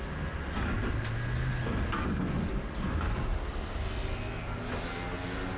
Berlin: Vermessungspunkt Friedelstraße / Maybachufer - Klangvermessung Kreuzkölln ::: 29.05.2012 ::: 13:09
Berlin, Germany, 29 May 2012, 13:09